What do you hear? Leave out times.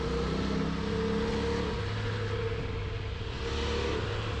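Honda NC750X motorcycle's parallel-twin engine running on the road.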